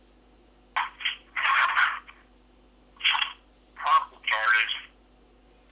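A voice heard through a small speaker, thin and tinny with no low end, in a few short bursts of speech over a steady faint hum.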